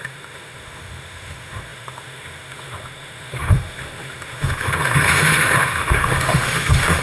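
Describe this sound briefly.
Whitewater kayak running a river.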